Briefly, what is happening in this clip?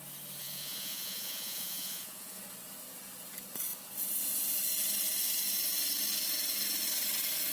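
Wood lathe spinning a thin-walled wooden goblet while a hand-held turning tool cuts its wall: a hissing scrape that comes in irregular spells after a quieter start.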